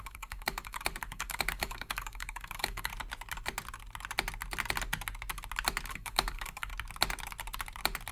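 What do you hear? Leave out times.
Typing on a Wooting Two Lekker Edition keyboard with its Hall effect Lekker switches.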